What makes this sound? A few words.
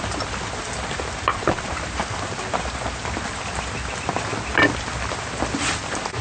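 cleaver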